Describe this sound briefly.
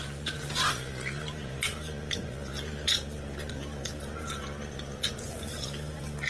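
Close-miked eating sounds of rice and curry eaten by hand: irregular wet chewing and mouth smacks, with light clicks of fingers scraping a stainless-steel plate, over a steady low hum.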